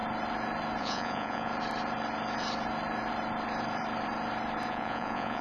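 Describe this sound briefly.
A steady hum with hiss.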